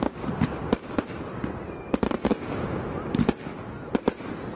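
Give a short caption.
Fireworks display: aerial shells bursting, a rapid, irregular string of sharp bangs over continuous crackling.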